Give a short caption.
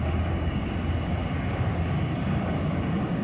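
Steady jet whine and rumble from a Boeing 767-300ER airliner on the apron.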